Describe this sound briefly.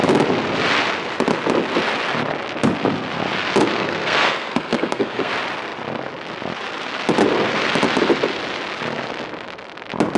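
Fireworks display: aerial shells bursting with sharp bangs one after another, building into a dense, continuous run of reports and crackling.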